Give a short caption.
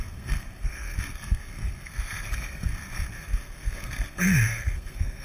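Skis running through deep powder snow.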